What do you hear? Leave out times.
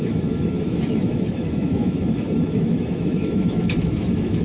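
Airliner cabin noise while taxiing: the engines running at low power as a steady low rumble, with a thin steady whine and a few faint clicks.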